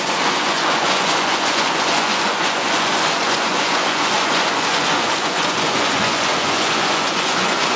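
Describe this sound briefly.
Hailstorm: hail and rain beating steadily on a clay-tile roof and a tiled patio, a dense, even noise full of fine ticks.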